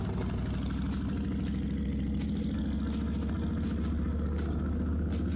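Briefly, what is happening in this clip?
Steady low rumble of wind buffeting and road noise on a bike-mounted camera while riding down a street.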